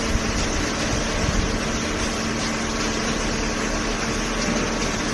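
Horizontal cardboard baler running, its hydraulic pump and motor giving a steady mechanical hum under a constant noisy wash.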